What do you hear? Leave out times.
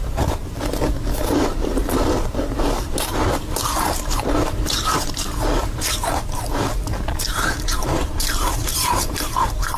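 Ice chunks coated in powder being bitten and chewed, a dense run of crisp crunches and crackles.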